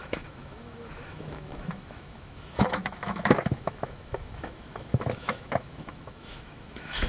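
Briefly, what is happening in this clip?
Handling noise from fishing gear.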